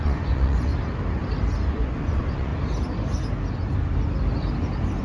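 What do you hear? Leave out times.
Outdoor ambience: a steady low rumble with small birds chirping over it again and again.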